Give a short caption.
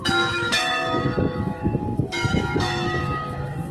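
Church bells ringing.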